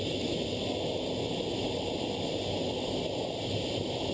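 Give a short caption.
F/A-18 fighter jet's engines and airflow heard from inside the cockpit, a loud, steady noise during the approach to a carrier landing.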